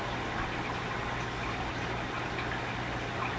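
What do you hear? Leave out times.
Steady background hiss with a faint low hum, unchanging throughout: the noise floor of the recording microphone, with no other sound.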